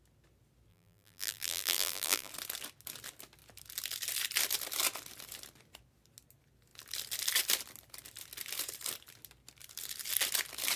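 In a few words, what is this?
pack wrapper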